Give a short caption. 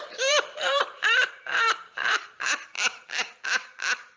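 High-pitched laughter.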